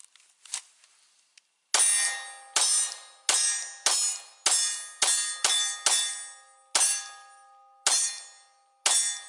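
A Glock 23 Gen4 .40 S&W pistol fires a string of about a dozen shots, each with a sharp crack and a short echo tail. The shots come roughly half a second to a second apart and space out a little near the end. A steady ringing tone hangs on between and after the shots.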